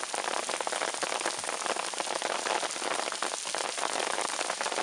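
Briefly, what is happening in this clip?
Steady rain falling on a surface: a dense, even crackle of drops that holds unchanged throughout.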